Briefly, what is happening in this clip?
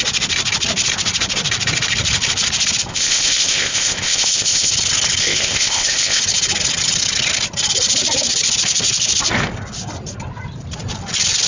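Sandpaper rubbed by hand over the rusty steel tube of an office chair's five-legged base, stripping the rust.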